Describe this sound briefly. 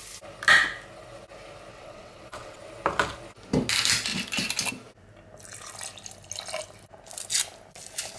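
A run of kitchen cooking sounds: a knife cutting an onion on a wooden chopping board, a bottle being opened, clinks and knocks of pans and utensils, and a spoon stirring meat sauce in a steel saucepan.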